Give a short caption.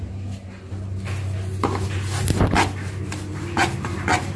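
Rolling pin rolling out a flour-dusted dough round on a wooden board.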